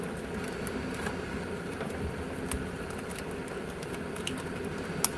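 Light scattered clicks and rustling of electrical wires being handled and bundled by hand under a dashboard, over a steady low hum.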